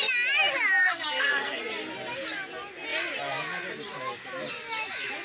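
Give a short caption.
Children's voices.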